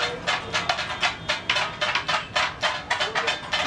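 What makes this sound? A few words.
metal spatula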